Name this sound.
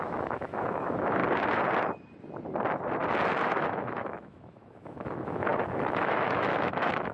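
wind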